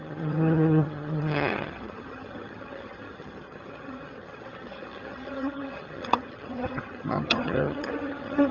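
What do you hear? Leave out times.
Honey bees buzzing around an open hive, with single bees flying close past the microphone in loud, passing buzzes that rise and fall in pitch. A few sharp clicks come late on.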